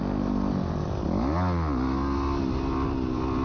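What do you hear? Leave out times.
Dirt bike engine running under way, heard from on the bike. Its pitch shifts with throttle and gear changes.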